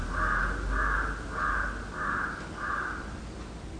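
A crow cawing in an even run of about six harsh caws, a little over half a second apart, stopping about three seconds in.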